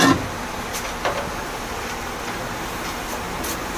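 Aluminium pot lid clinking as it is set onto an aluminium cooking pot, a few quick metallic clinks right at the start. After that only a faint steady hiss with one or two small ticks.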